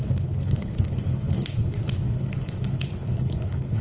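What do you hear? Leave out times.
Wood fire burning in a fireplace.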